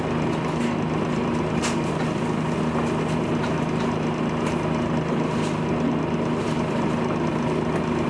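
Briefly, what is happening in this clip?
Volvo B10BLE bus's rear-mounted six-cylinder diesel engine idling steadily with the bus standing still, heard from inside the bus, with a constant low hum and a few faint clicks.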